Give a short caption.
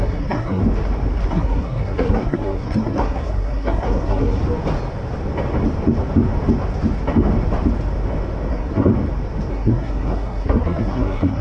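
Running noise of an Iga Railway electric train (converted ex-Tokyu cars) heard from inside the carriage: a steady rumble with wheels clattering over the rail joints.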